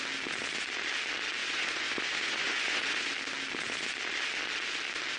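A steady crackling hiss like rain on a surface, with scattered sharp clicks through it.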